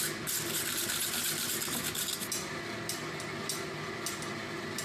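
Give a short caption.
Hand hammer striking red-hot steel on an anvil: a few single blows.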